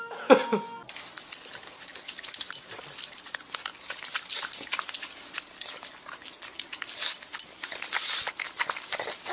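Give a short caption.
A pug making many short, irregular noises close to the microphone.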